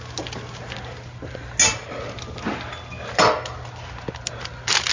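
Rustling and scuffing handling noise among cardboard boxes, with two sharp scuffs about one and a half and three seconds in and a burst of crackly rustling near the end, over a low steady hum.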